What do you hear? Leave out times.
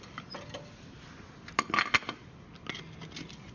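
Metal clinks and scrapes from a flat screwdriver prying brake pads loose in a disc-brake caliper bracket.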